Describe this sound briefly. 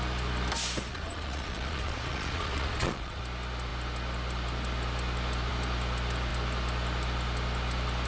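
Semi truck's diesel engine running steadily at low speed, heard from inside the cab. A few sharp clicks or knocks are scattered through it.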